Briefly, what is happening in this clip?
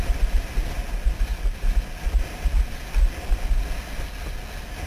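Wind buffeting the action camera's microphone in constant low, gusty rumbles, over the rushing hiss of a windsurf speed board planing across choppy water.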